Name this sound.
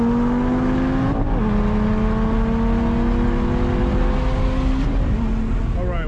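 car engine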